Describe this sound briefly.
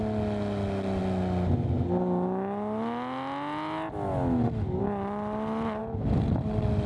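2001 Porsche Boxster S's 3.2-litre flat-six through a custom exhaust with three Magnaflow mufflers, heard close to the tailpipe while driving. The exhaust note climbs in pitch as the car pulls and drops sharply at gear changes and lift-offs, again and again.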